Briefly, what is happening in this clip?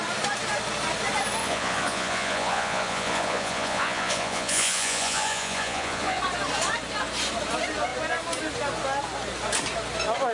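Diesel engine of a MAN army truck idling under a babble of many voices.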